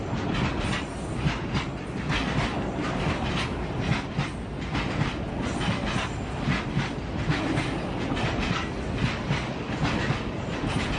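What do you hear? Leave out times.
Freight train of fully loaded petroleum-gas tank wagons running on the track: a steady rumble with rapid, uneven clacks of the wheels over rail joints.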